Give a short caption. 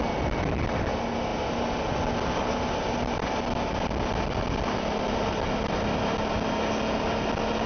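Suzuki DL650 V-Strom's V-twin engine running at a steady cruise, heard from the bike with wind rush.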